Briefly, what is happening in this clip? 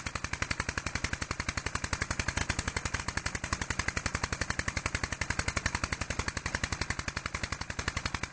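Diesel engine running steadily at a rapid, even beat, chugging without change in speed or load.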